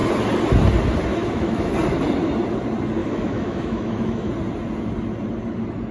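NYC Subway R160A-2 train with Alstom propulsion pulling out of an underground station. Its rumbling wheel and running noise, with a steady low hum underneath, fades as it goes off into the tunnel. A low thump comes just under half a second in.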